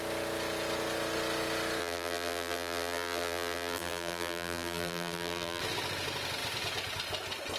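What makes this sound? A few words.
diesel generator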